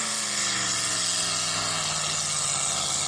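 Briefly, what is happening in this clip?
Mud-bog pickup trucks' engines under hard throttle as they run through a mud pit.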